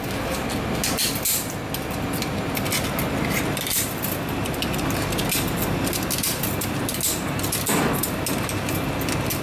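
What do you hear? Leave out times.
Steel kitchen shears clicking and scraping against the rough shell of a raw oyster as it is cleaned over a stainless steel sink. There are irregular sharp clicks of metal on shell and chips ticking into the sink, over a steady background hiss.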